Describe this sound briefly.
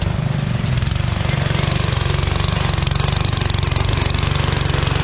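Wheel Horse garden tractor engines running hard under load on a steep hill climb, the pitch rising and falling as the throttle changes.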